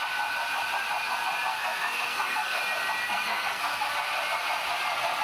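Sound decoder of an H0 model Mikado steam locomotive playing its steam running sound through the model's small speaker: a steady hiss with a faint regular chuffing and a thin high tone, with no bass.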